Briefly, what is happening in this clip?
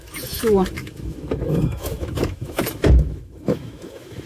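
Inside a car: a faint steady low hum.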